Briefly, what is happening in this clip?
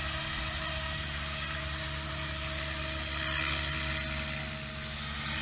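Electric T-Rex 700E RC helicopter in flight, its rotor and motor running at a steady pitch. It is in idle-up mode with the head speed set a little higher.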